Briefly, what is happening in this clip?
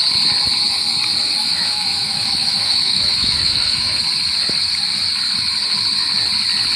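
Steady night chorus of crickets and other insects, a continuous high-pitched trilling, with rustling and footsteps through vegetation close by.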